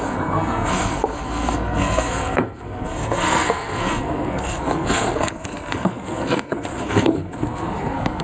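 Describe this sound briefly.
A cardboard sneaker box and its tissue paper being handled: irregular rustling and crinkling with scattered sharp clicks and knocks as the lid comes off and the shoe is uncovered.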